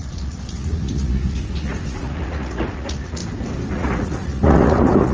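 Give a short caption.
Heavy rain falls steadily on a patio and yard while a long peal of thunder rumbles.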